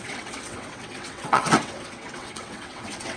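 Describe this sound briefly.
Tap water running into a stainless steel sink while dishes are washed and rinsed, with scattered sharp clinks of plates and a metal basin knocking together.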